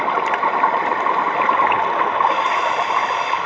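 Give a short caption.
Underwater sound of a scuba dive: a steady muffled water rush.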